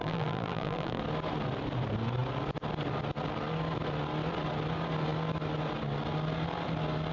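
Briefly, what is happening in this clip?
Autocross car's engine running hard, heard from inside the cabin; its note drops and climbs back again several times as the car laps the dirt track.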